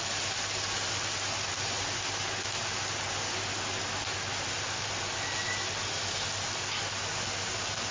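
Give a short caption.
Chopped onion sizzling in oil in a nonstick wok, a steady even sizzle; it is at a gentle sauté, softening without browning.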